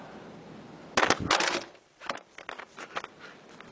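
A burst of loud clattering knocks about a second in, then a scatter of lighter clicks and taps.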